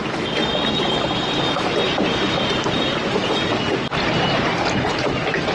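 Water lapping and splashing around a small round basket boat out on the sea, with a steady rush of water and wind and a few light knocks and splashes.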